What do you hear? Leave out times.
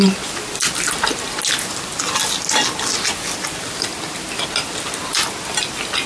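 Close-miked chewing of a crunchy breadcrumb-coated fried chicken cutlet, with scattered crisp crackles and mouth sounds.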